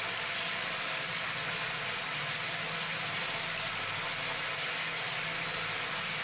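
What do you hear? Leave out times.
Bathroom tap running at full flow, a heavy stream of water splashing into a tiled tub filled to the brim: a steady rushing hiss.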